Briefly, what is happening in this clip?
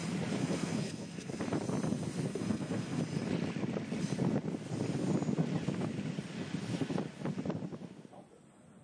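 Passenger train running along the track, heard from an open carriage window: steady wheel-and-rail noise with rapid clattering over the rails.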